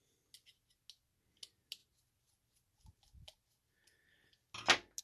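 Scattered faint clicks and ticks of a 2 mm hex driver working small tapered-head screws out of a hand-held plastic cush drive, with a louder short handling sound about four and a half seconds in.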